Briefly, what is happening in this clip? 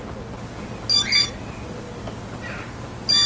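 Small birds chirping again and again.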